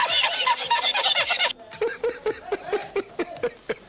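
Men laughing hysterically in inserted meme clips: a high-pitched cackle for about the first second and a half, then, after a short break, a second man's rhythmic laughter at about four bursts a second.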